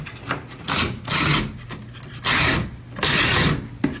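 Handling noise: four short scraping rubs, each about half a second long or less, spaced roughly a second apart.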